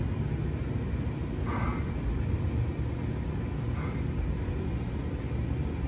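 CNC lathe running a thread-cutting cycle: a steady low machine hum, with a short hiss twice, about two seconds apart, as threading passes cut.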